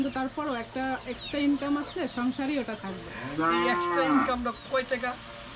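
One long animal call about three and a half seconds in, rising and then falling in pitch, among shorter broken calls earlier on.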